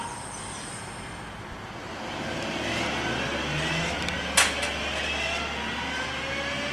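Class 323 electric multiple unit approaching at low speed, its traction motors whining in several gliding pitches over wheel and rail noise, with a low hum setting in part way through. One sharp loud clank about four seconds in.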